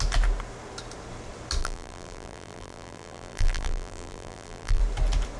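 Computer keyboard being typed on: short bursts of keystroke clicks with pauses of a second or more between them.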